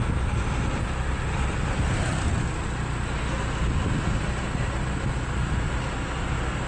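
Steady low rumble of vehicle engine and tyre noise on the move, with a thin, steady high-pitched whine above it.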